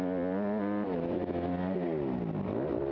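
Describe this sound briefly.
Motocross dirt bike engine, heard on board, revving hard and backing off over and over, its pitch climbing on each pull and dropping between, through corners and straights.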